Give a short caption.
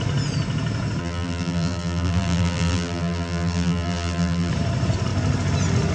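A motor vehicle engine running steadily, a constant low rumble, with several short high chirps over it.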